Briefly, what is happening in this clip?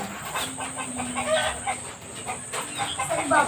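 Chickens clucking in short, repeated calls all the way through, with a rooster crowing among them, over a faint steady high-pitched tone.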